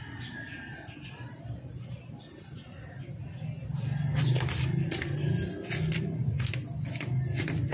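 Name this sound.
bird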